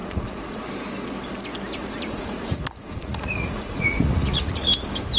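A songbird singing: a few clear high notes about three seconds in, then a quick run of short falling whistles, over a steady background hiss.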